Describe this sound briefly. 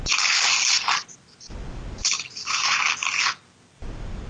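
Thin Bible pages rustling and crinkling in several short bursts as they are leafed through to find a passage.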